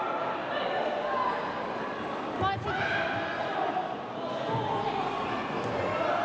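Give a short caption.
Coaches and spectators shouting over one another in a large, echoing gym hall.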